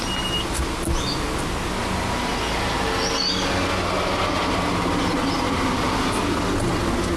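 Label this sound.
car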